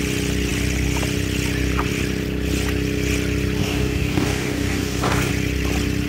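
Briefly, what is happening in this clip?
Boat engine running steadily at an even pitch, a constant drone, with a few faint clicks over it.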